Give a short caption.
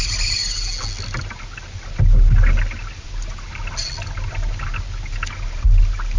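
Low wind and water rumble and knocks on a camera mounted on a plastic sit-on-top kayak, with water lapping at the hull.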